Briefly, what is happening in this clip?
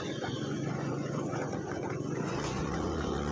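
Motor scooter's small engine running while riding along a road, with wind and tyre noise.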